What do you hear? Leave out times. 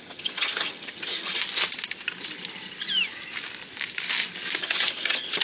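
Crinkling of a plastic snack pouch as peanuts are shaken out into a hand.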